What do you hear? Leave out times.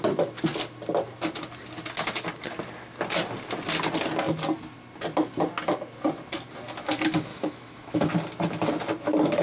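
Empty plastic water bottles crinkling and clattering as a ferret pushes, bites and drags them across the floor: irregular runs of sharp crackles and clicks with short pauses between.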